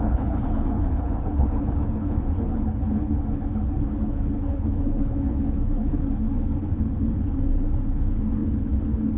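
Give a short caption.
Cabin noise inside a JR East E257 series electric train running along the line: a steady rumble of the wheels on the rails and the running gear.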